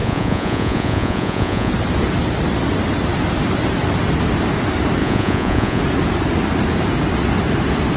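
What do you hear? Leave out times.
Steady, loud rush of a storm-swollen, muddy river pouring over a wide rock-ledge waterfall into churning whitewater.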